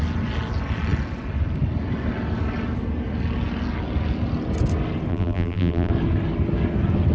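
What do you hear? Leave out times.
Propeller aerobatic plane's engine droning overhead.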